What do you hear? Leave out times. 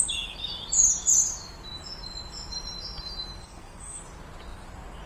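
Small garden birds singing and calling: a run of high chirps, short trills and quick sweeping notes that come and go throughout.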